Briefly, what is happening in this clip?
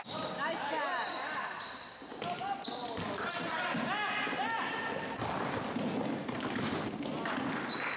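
A basketball dribbling on a hardwood gym floor amid players' and spectators' indistinct shouting, echoing in a large gym.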